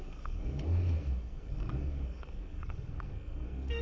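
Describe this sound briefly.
Car engine running with a steady low rumble, heard from inside the car's cabin.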